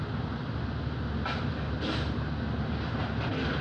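A steady low mechanical rumble, with three short knocks about a second and a half, two seconds and three and a half seconds in; the last knock is the loudest.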